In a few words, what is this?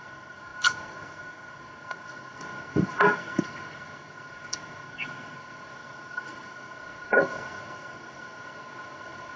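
wood knock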